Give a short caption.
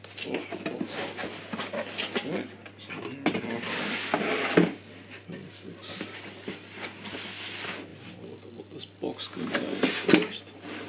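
Cardboard packaging being handled: box flaps pulled open and rubbing against each other, with irregular knocks, scrapes and rustles as the packing inside is moved.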